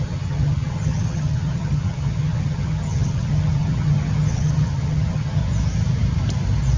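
Outdoor ambience: a steady low rumble with a faint, short, high chirp repeating every second or two, and a single sharp click about six and a half seconds in.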